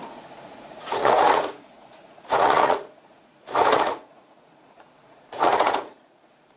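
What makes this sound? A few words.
overlock machine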